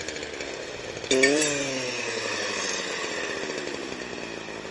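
Stihl clearing saw engine revving sharply about a second in, then its pitch slowly sinking as the throttle eases off, while brush is being cut.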